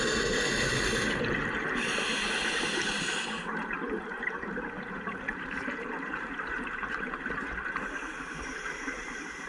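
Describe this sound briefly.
A scuba diver's regulator heard underwater.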